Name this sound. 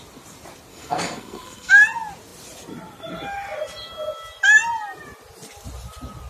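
cat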